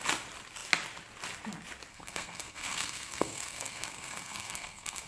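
Plastic courier mailer bag crinkling and tearing as hands pull it open, with a few sharp rips, the loudest about half a second in.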